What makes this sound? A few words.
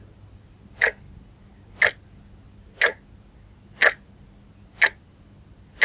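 wall clock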